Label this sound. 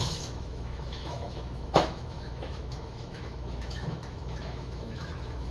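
running water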